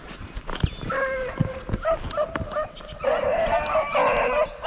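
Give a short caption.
A pack of young rabbit hounds baying on a rabbit's track.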